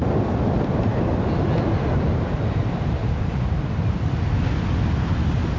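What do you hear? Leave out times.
Ocean surf breaking and rushing in a steady roar of white water, with wind buffeting the microphone.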